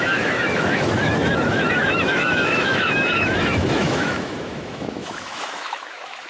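Shore ambience: a flock of birds calling over small waves washing against rocks. The calls stop about four and a half seconds in, and the wash fades out to silence near the end.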